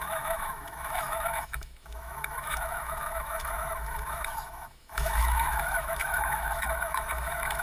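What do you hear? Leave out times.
Axial SCX10 RC crawler's electric motor and gear drivetrain whining steadily as the truck drives through water and wet leaf litter, heard close from a camera on the truck.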